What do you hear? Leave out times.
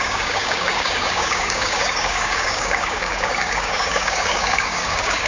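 Brook water running and trickling steadily over stones.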